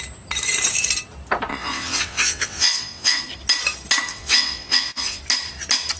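Hand hammer striking a steel cleaver blank, cut from a chainsaw, held in tongs on an anvil. The blows ring with a metallic clink, scattered at first and then steady at about two to three a second.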